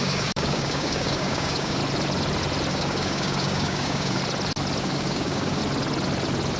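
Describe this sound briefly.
AH-64 Apache attack helicopter, with twin turboshaft engines, running on the ground with rotors turning: a loud, steady turbine and rotor noise over a low hum. The sound shifts in balance a few times.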